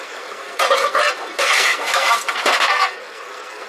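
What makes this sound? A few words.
spoon and pan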